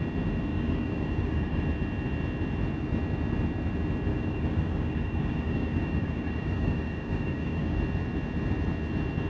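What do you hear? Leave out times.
Jet airliner cabin noise in flight: a steady low rumble of engines and airflow, with a faint steady high whine above it and a few faint clicks.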